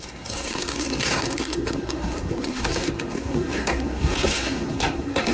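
Handling noise: baking paper crinkling and the pan and plate clicking, with a louder clink near the end.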